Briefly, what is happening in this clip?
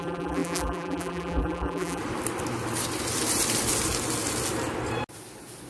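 Newspaper strips rustling and crinkling as they are handled and gathered by hand, over a steady low hum.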